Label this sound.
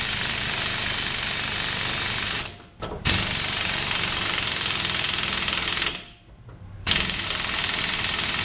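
impact wrench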